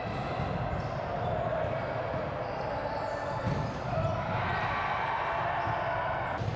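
Volleyball gym din: a continuous babble of indistinct voices with the thuds of volleyballs being hit and bounced, and a sharp hit near the end.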